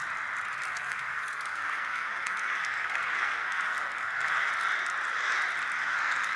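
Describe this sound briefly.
A large flock of crows cawing together in a steady, continuous din.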